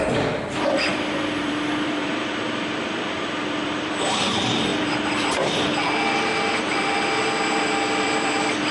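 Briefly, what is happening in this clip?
Wafios CNC wire-bending machine at work: servo drives whine in short steady tones and in rising and falling glides as the bending head and feed move, with repeated sharp clacks from the tooling over a steady machine hum.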